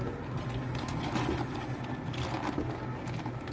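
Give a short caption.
Steady low hum of café equipment under scattered clinks and knocks of plastic cups and ice as iced lattes are put together.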